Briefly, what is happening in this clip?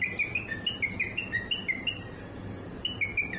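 Cockatiel singing its car-horn imitation.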